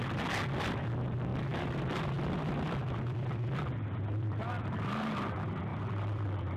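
Monster truck engine running loud, its pitch stepping up and down as the driver works the throttle, with a quick rev rising and falling a little after five seconds in.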